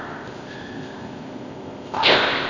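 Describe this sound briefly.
Table tennis rallies: quick, sharp ticks of the ball striking paddles and the table, some leaving a short ringing ping.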